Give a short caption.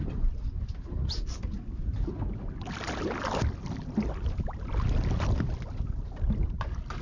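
Wind buffeting the microphone over water slapping against a boat's hull.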